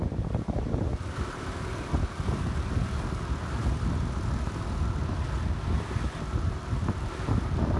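Heavy wind buffeting the microphone of a phone held while riding a motorcycle, a loud steady rumble with the motorcycle running underneath.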